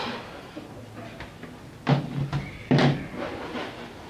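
Fabric rustling as something is pulled from a shorts pocket, then two sharp knocks about a second apart, the second louder.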